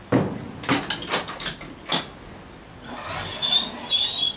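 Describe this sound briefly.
Kiln being opened: a few sharp clicks and knocks.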